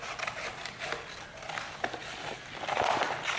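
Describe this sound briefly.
Hand-work handling noises: irregular clicks, scrapes and rustling.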